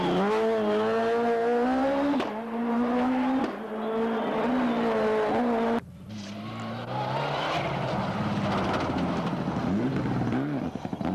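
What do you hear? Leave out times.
Rally cars driven flat out one after another, engines revving high and dropping sharply through gear changes.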